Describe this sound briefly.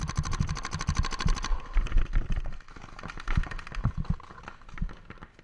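Paintball markers firing across a speedball field: sharp pops, singly and in quick strings, throughout.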